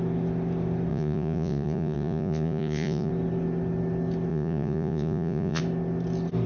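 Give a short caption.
A steady low hum runs throughout, with a few faint light ticks as long sprinkles are dropped onto a chocolate-coated pretzel rod and its plate.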